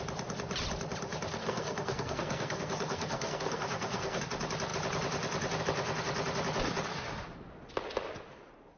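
Rapid, continuous machine-gun fire that dies away about three-quarters of the way through, followed by a couple of single sharp shots.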